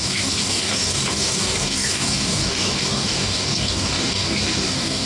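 Kitchen sink tap running steadily while hands are washed under it, with small splashes.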